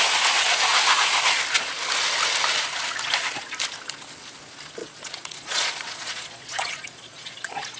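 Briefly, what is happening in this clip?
Diving beetles being washed in a plastic colander over a metal basin of water.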